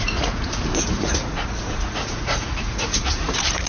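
A small long-haired dog panting in short, quick breaths, coming more often towards the end.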